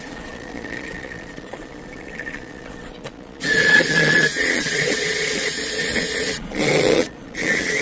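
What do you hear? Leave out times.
Light clicks and scraping of hand work on a rusty steel rod held in a bench vise.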